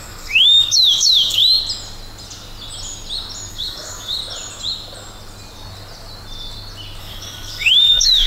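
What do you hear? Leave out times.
Male grey bunting singing.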